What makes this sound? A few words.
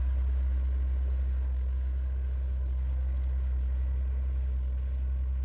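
garbage truck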